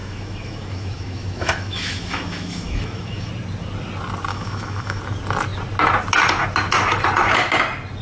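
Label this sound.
spoon, pouring water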